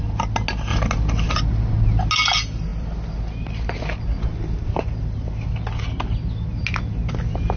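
Light metallic clinks and taps as a brass Trangia spirit burner and its lid are handled and set down on the table, with one short hissing rush about two seconds in.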